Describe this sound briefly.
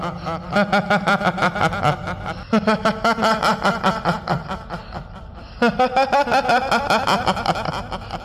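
High-pitched, rapid 'hihihi' cackling of a kuntilanak ghost voice, a woman's laugh in quick repeated pulses, coming in four runs, over a low droning tone.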